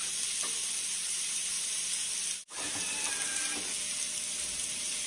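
Steady high hiss of background noise that cuts out abruptly for an instant about two and a half seconds in.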